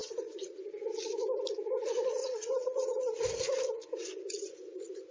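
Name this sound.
footsteps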